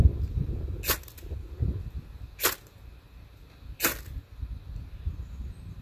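Ferro rod scraped hard with a striker three times, about a second and a half apart, throwing sparks onto a pile of wood tinder. Low wind rumble on the microphone underneath.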